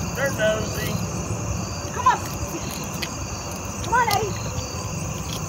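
Crickets chirping steadily, a faint high trill repeating evenly, with three brief faint voice-like calls in the distance.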